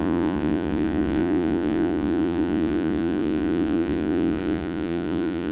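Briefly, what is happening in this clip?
Steady rumble of riding a bicycle, wind and tyre noise on the bike-mounted microphone.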